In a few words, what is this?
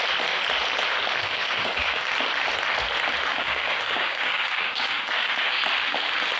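applause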